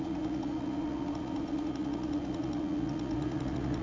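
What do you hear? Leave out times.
Steady background hum with a constant low tone, and faint quick ticking now and then.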